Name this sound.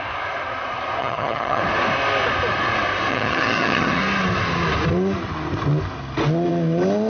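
rally car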